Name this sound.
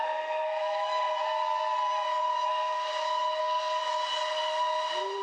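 steam whistle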